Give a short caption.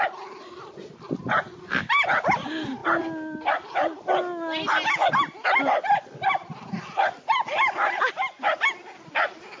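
A group of dogs (a Labrador, mastiffs and terrier puppies) barking and yipping in rough play, with short calls coming thick and fast.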